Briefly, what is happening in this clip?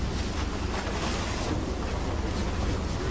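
Icebreaker hull pushing through drift ice: broken ice and slushy water churning and hissing along the side, over a steady low rumble with wind buffeting the microphone.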